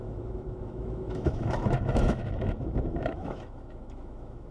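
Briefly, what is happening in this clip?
Car collision heard from inside the cabin: steady road and engine noise.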